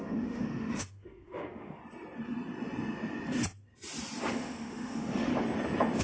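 Toilet paper embossing machine running: a steady mechanical noise with a low drone. Three sharp clicks, about two and a half seconds apart, each followed by a brief drop in the noise.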